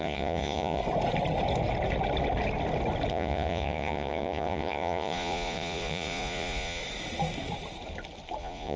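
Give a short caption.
Scuba diver breathing through a regulator underwater.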